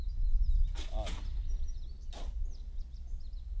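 A shovel digging into loose, sandy lamproite tailings, two short gritty scrapes about a second and a half apart.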